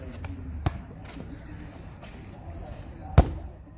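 A football thudding hard once, about three and a half seconds in, with a faint knock about a second in.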